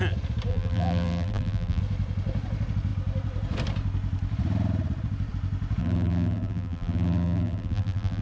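Polaris side-by-side UTV's engine running and revving in several swells as the machine backs off a log it failed to climb. A single knock comes about three and a half seconds in.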